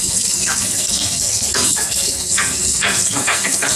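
Shallots, garlic and green chillies sizzling in hot ghee in an aluminium pot: a steady hiss with scattered pops and crackles.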